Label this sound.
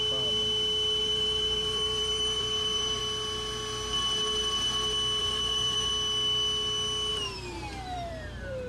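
wet vacuum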